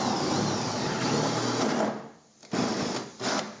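Cordless drill running under load in one long burst of about two seconds, then several short bursts.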